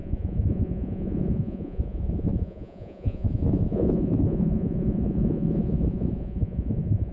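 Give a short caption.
Wind buffeting the camera's microphone.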